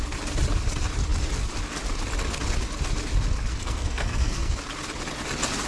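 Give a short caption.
Mountain bike rolling over rocks and gravel.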